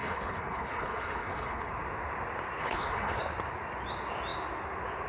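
A boxer dog biting into a raw apple: one sharp crunch about two and a half seconds in, over steady faint outdoor background noise.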